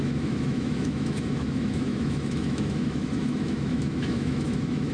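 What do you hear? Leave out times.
Steady low cabin rumble inside a Boeing 787-8 airliner standing still on the ground after landing, with a faint steady tone over it.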